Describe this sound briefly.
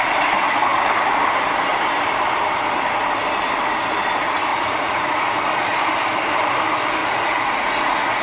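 Freight train's container wagons rolling past close by, a steady loud noise of steel wheels on the rails.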